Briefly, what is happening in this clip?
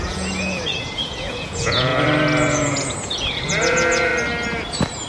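A flock of Zwartbles ewes and lambs bleating over and over, many calls overlapping, some deep and some higher-pitched.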